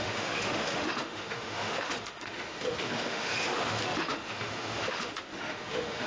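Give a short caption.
Automatic switch assembly machines running.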